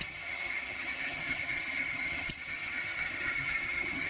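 Model railway train running on the track: a steady whirr of wheels and motor, with two sharp clicks, one just after the start and one about halfway through.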